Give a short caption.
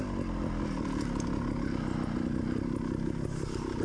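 Gasgas TXT 250 two-stroke single-cylinder trials bike engine being ridden.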